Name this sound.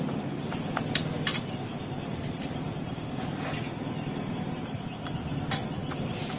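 caged bird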